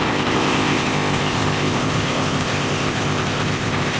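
Engine of a homemade Vietnamese crawler-tracked rice combine harvester running steadily, loud and close.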